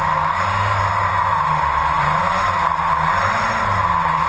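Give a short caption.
Electric motors and propellers of a QX3 quadcopter, heard from its onboard camera.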